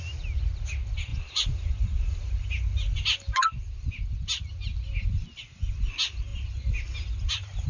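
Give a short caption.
Short, scattered bird chirps over a steady low rumble of wind on the microphone.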